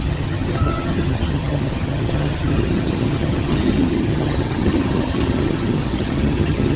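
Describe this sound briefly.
Union Pacific mixed freight cars (tank cars and covered hoppers) rolling past, their wheels making a steady loud rumble on the rails.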